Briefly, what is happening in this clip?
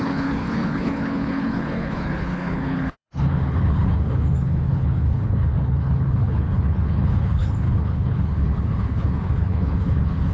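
Heavy engine of an old off-road dump truck running as it moves.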